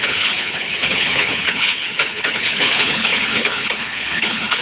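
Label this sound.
train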